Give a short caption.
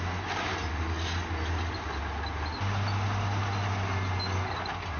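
Komatsu crawler bulldozer's diesel engine running steadily as the dozer pushes dirt and rock. Its low drone shifts in pitch a few times.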